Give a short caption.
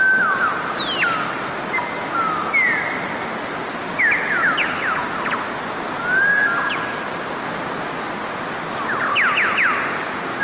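Mountain stream rushing steadily over rocks, with small birds chirping and whistling in short bursts of quick sweeping and level notes throughout.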